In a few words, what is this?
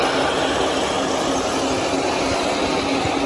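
RC tank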